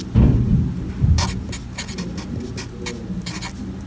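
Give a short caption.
Pen writing on paper: a run of short scratchy strokes as a sentence is written out.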